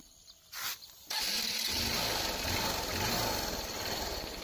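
Motorcycle engine starting: a short burst just under a second in, then the engine catches abruptly about one and a half seconds in and runs, its pitch rising and falling a little with the throttle.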